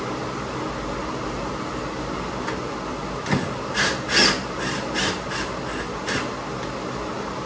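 Steady hum of a fan. About three and a half seconds in comes a knock, then a string of short bursts about a third of a second apart for some three seconds, from a cordless drill driving the platform's mounting screws.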